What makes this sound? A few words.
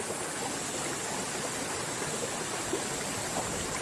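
stream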